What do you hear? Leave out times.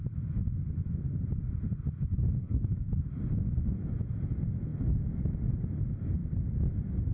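Wind buffeting the microphone of a camera on a motorcycle moving at road speed: a loud, steady low rumble, with the bike's running noise mixed in.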